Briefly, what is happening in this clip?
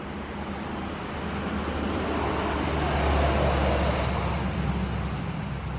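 A motor vehicle passing on a nearby road.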